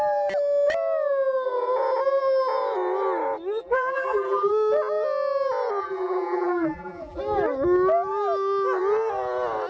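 Several wolves howling together in a chorus: long, overlapping howls at different pitches that rise and fall, with shorter wavering calls mixed in about seven and a half seconds in.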